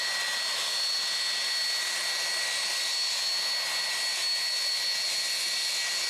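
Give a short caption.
Boeing 757 turbofan engines running at low power as the airliner taxis close by.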